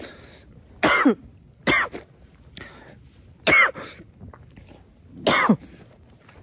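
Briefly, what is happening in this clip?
A man coughing after a very big hit from a cannabis vape.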